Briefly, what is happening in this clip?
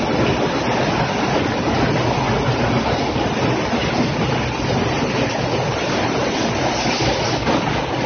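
Heavy hail falling: a loud, dense clatter of hailstones striking the pavement and roofing.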